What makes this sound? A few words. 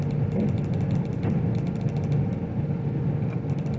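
computer mouse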